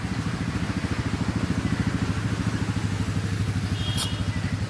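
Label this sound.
engine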